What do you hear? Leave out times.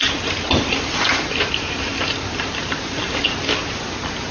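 Close-up chewing and biting of soup-soaked toasted sandwich bread, wet mouth sounds broken by a scattered few short, sharp clicks.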